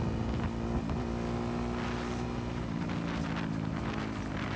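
Honda sport quad's engine running steadily as it is ridden in a wheelie, its pitch dropping slightly about three seconds in, with some wind noise.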